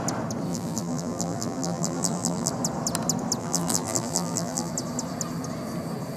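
A small songbird calling a rapid run of high, dry ticks, about seven a second, for roughly five seconds. Behind it are a steady, thin high insect drone and a low traffic rumble.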